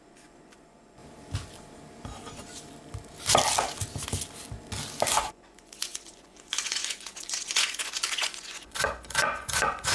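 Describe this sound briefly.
Chef's knife slicing and mincing a shallot on a wooden cutting board.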